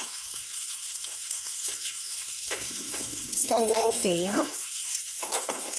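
Raisins sizzling and crackling in hot ghee in a small metal tempering pan, stirred with a spoon.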